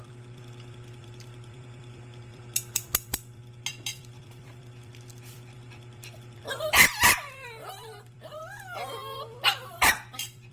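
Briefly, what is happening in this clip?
Dog barking and yipping.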